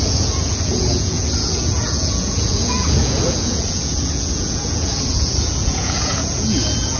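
Steady high-pitched drone of cicadas, with faint distant voices underneath.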